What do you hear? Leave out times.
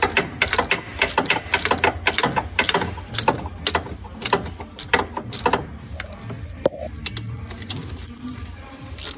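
Socket ratchet clicking as the alternator's mounting bolts are tightened.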